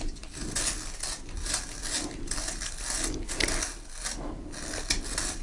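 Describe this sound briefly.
Small handheld plastic pencil sharpener shaving a wooden 2B pencil: a faint run of repeated rasping, grinding strokes with small clicks as the pencil is turned in the blade, giving a very sharp point.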